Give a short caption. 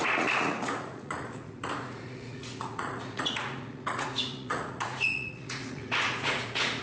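Table tennis ball clicking off the paddles and the table in quick, irregular ticks through rallies.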